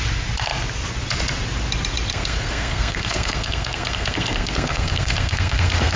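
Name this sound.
clicks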